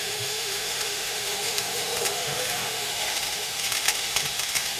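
Bread cubes deep-frying in hot oil in a stainless steel kadai: a steady sizzle, with crackling pops growing more frequent in the second half as the bread fries toward golden.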